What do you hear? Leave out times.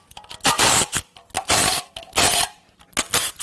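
Cordless impact wrench run in short hammering bursts to remove exhaust heat-shield bolts, mixed with metallic clanks and rattles of the sheet-metal heat shield being worked loose.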